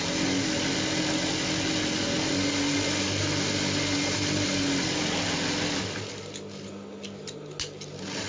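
Sewing machine running steadily as it stitches a seam through the fabric, stopping about five and a half seconds in; a few light clicks follow.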